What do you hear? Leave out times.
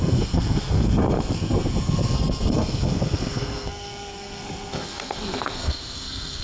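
Radio-controlled autogyro's motor and propeller running in flight, a thin steady whine that holds one pitch.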